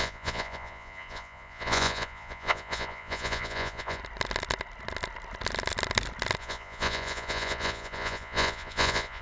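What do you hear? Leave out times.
Skis sliding and scraping through snow while being towed, with a constant run of crackles, clicks and knocks.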